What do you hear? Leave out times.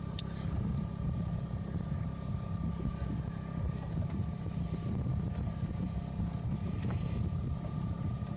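Boat motors running steadily at trolling speed, led by the Suzuki 9.9 HP kicker outboard, with a faint steady whine and wind and water noise.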